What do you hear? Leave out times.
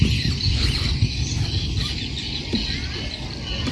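Outdoor ambience.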